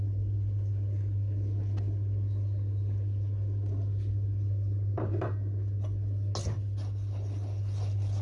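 A few sharp clinks of a metal utensil against a stainless steel mixing bowl, a pair about five seconds in and another about six seconds in, over a steady low hum.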